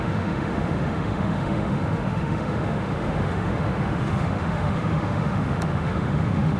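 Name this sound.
jet engine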